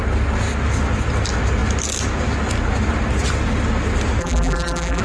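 A sheet of paper being folded and creased by hand: a few short crinkles and rustles, the loudest about one and a half seconds in, over a steady low hum.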